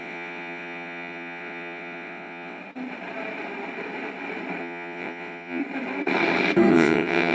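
FM radio receiver's audio tuned to a weak, distant station in the 93 MHz band: mostly hiss and static with little clear programme. The sound dips briefly about two and a half seconds in as the frequency is stepped, and grows louder near the end. The weak, noisy reception is the sign of a fading sporadic-E opening.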